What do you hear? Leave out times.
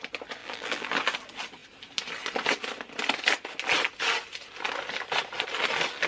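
White paper wrapping of a small parcel torn open and crumpled by hand.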